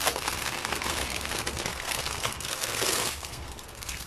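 Plastic bag crinkling as packets of diamond-painting drills are handled, a run of soft crackles that eases off about three seconds in.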